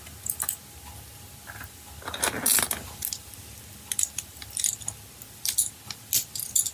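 Small plastic toy bricks faintly clicking and tapping as they are handled and snapped together, with a brief rustle about two seconds in.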